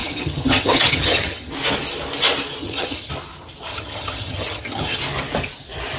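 Paper cutouts being handled on a tabletop: rustling and sliding of card, with scattered light taps and one louder rustle about half a second in, fainter in the second half.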